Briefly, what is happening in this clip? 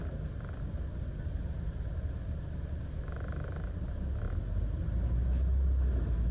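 Scania N94UD double-decker bus on the move, its engine's low drone swelling several times under load and falling in pitch as it eases off, with scattered rattles and clicks.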